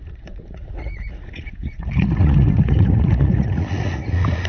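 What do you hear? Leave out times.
Scuba diver breathing through a regulator underwater: bursts of exhaled bubbles gurgling past the mask.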